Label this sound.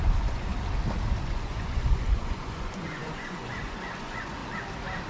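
bird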